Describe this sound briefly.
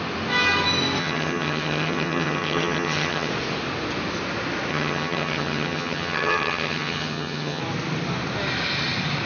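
Steady street traffic noise.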